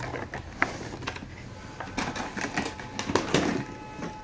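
Clear plastic packaging tray of a wireless mouse being handled and pulled from its cardboard box: a run of light clicks, taps and crackles.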